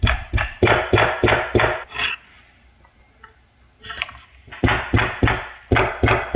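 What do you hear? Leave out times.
Hammer tapping a steel socket used as a drift, setting pins into the cast iron frame of an antique tobacco cutter.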